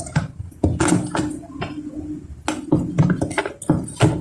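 Irregular clicks, taps and knocks of small plastic containers and supplies being handled and set down while someone rummages for a tub of clay.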